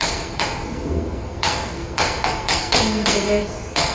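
Chalk tapping and scraping on a chalkboard as symbols and arrows are written: a run of sharp, irregular taps, about nine in all, bunched closer together in the second half.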